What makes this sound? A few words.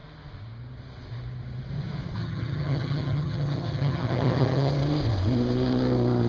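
rally car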